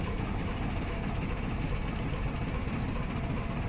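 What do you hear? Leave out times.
A freight train of hopper wagons rolls slowly along the rails with wheel noise, clacks and light squeaks. A BDZ class 55 diesel locomotive's engine runs underneath as it moves the wagons.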